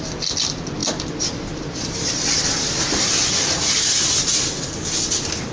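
Utility knife trimming the excess edge of a printed wall-wrap film at a wall corner: a few sharp clicks about half a second in, then a long scratchy rustle as the cut strip of film is worked along and pulled away from the wall.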